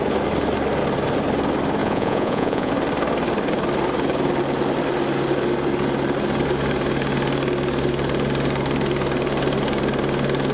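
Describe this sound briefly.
Eurocopter AS350-type single-rotor turbine helicopter flying low and descending to land, its main rotor beating steadily over the engine's running.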